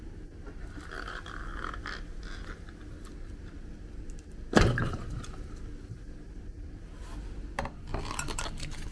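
A glass bowl holding a water balloon full of water beads being handled: soft rubbing early on, one sharp knock on the glass a little past halfway, then a quick run of small clinks and taps near the end.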